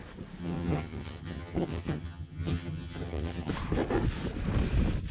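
A moulded rubber floor mat being handled and pressed into a van's footwell: irregular rubbing and dull knocks as its raised edges are flexed and pushed into place against the floor.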